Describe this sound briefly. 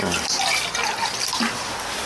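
A drink poured into a small metal cup, with light dripping and small clinks.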